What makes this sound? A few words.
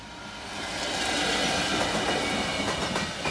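freight train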